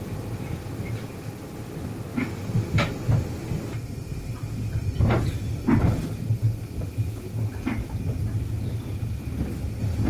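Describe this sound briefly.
Tram running, heard from inside the car.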